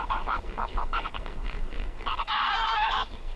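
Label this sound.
goose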